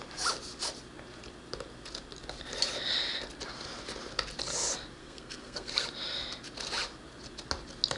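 Waxed laces pulled through the eyelets of an inline hockey skate: irregular rubbing and swishing strokes, with light handling noise from the skate.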